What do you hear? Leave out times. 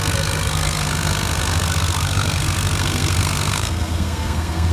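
Oliver 88 tractor's six-cylinder engine running steadily, not yet under load, as the tractor drives up to the pulling sled.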